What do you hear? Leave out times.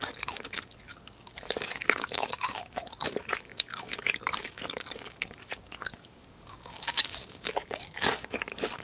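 Close-miked crunching and chewing of sauce-coated Korean fried chicken, its crisp coating crackling with each bite.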